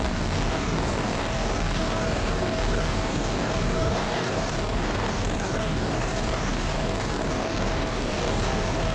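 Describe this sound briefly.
Helicopter in level flight, heard inside the cabin: engine and rotor make a loud, steady rushing noise with one steady tone running through it, unchanging throughout.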